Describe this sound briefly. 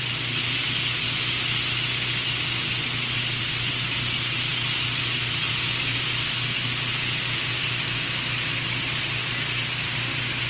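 Tractor engine running at a steady speed to drive a tank sprayer, a constant low hum with a steady hiss over it.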